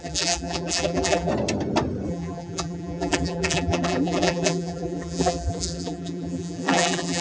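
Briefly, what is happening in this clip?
Socket ratchet and metal tools clicking and clinking irregularly against bolts and sheet metal while fasteners behind a car's front bumper are worked loose.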